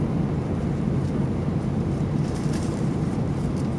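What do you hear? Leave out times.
Airbus A320 jet engines at takeoff thrust heard from inside the cabin over the wing during the takeoff roll: a steady, loud, low rumble of engine and runway noise.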